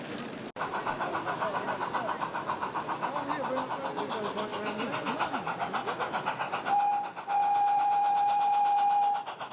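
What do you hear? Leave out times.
16mm-scale model steam locomotive chuffing at a fast, even beat.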